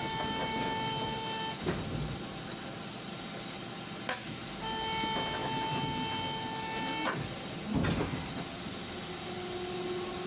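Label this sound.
tram buzzer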